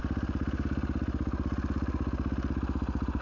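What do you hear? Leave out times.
KTM 500 EXC single-cylinder four-stroke engine with an FMF exhaust, no dB killer, running at low revs with a steady rapid beat as the bike rolls slowly.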